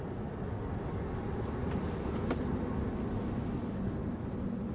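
Steady low road rumble and tyre noise heard inside a Tesla Model 3's cabin at speed on a rain-wet road, on Bridgestone Blizzak LM005 winter tyres, at the end of a full-power 0–100 km/h acceleration run.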